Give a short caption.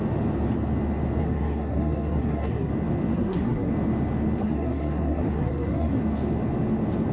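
Steady jet engine and airflow noise of an Airbus A340-300 with four CFM56 engines, heard inside the passenger cabin: an even rush with a deep hum and a few faint steady whines.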